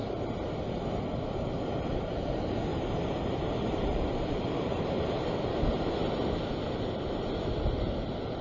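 Sea surf washing and foaming against a rock ledge, with wind buffeting the microphone: a steady rushing noise with no distinct breaks.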